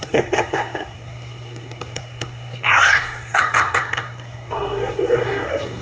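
A girl laughing in three bursts, her voice wavering, over the steady low hum of a percussive massage gun running against her face.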